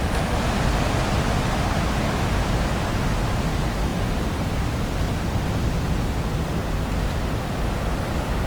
at the grave of christa päffgen (better known as "nico"), looks like a haunted place
stormy afternoon, trees swaying in the wind
the city, the country & me: august 25, 2013